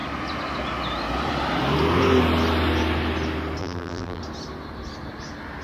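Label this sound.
car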